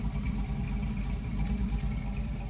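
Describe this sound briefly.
Cammed 6.0 LS V8 in a swapped Chevy Colorado idling through an exhaust with turndown tips.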